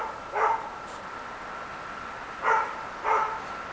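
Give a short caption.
An animal giving six short, separate calls, the first the loudest, over a faint steady high tone.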